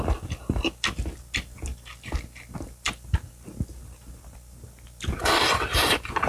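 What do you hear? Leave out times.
A person chewing and crunching cooked chicken close to the microphone.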